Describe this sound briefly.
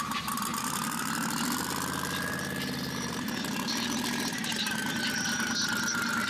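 A vehicle engine running.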